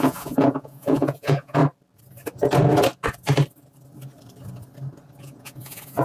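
Soapy sponge scrubbing a ceramic plate: a run of short rubbing strokes, a longer, louder stroke about three seconds in, quieter rubbing after that, then a last quick stroke near the end.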